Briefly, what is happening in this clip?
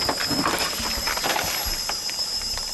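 Scattered light footsteps on gravel and small knocks and rustles of things being handled in a car boot, over a steady high-pitched hum.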